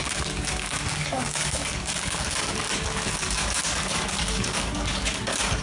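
Wrapping paper being picked at and torn off a gift box by hand: a run of quick, irregular crinkles and crackling clicks.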